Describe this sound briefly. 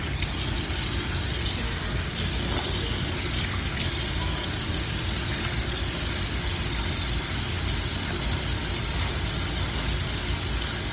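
Sink faucet running steadily while water is scooped by hand onto hair.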